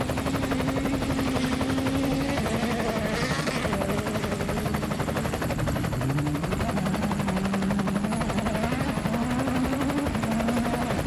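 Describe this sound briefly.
Helicopter turbine and rotor running, with a whine that wavers in pitch.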